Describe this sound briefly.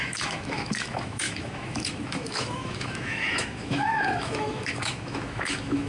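Eating by hand: rice and curry mixed and squeezed with the fingers on a steel plate, with chewing and many irregular sharp clicks and smacks.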